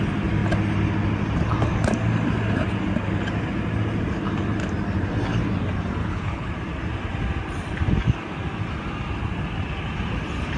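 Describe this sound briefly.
Street traffic.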